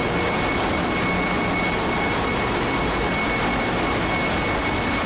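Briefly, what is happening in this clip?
Loud, steady machinery noise in a Cape-size cargo ship's engine room: engines, pumps and fans running together, with a steady high whine over the din.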